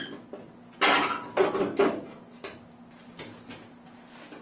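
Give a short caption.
Sheet-steel 1935 Ford truck firewall clanking and scraping against the car's body as it is twisted and forced out of the cowl, in four bursts of knocks and rattles.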